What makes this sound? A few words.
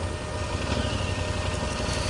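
motorcycle engine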